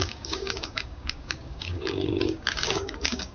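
Clear plastic resealable treat pouch being handled and crinkled in the hands, a quick run of sharp crackles and clicks.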